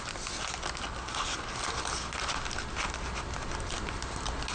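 Paper banknotes and cash envelopes being handled, rustling and crinkling in irregular bursts with small sharp clicks.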